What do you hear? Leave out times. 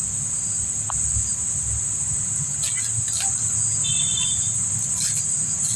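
Steady high-pitched chirring of insects.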